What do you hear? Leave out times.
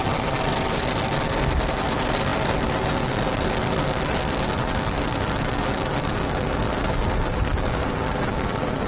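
Falcon 9 first stage's nine Merlin 1D engines rumbling and crackling as the rocket climbs after liftoff. The sound grows steadily fainter and duller as the rocket gains distance.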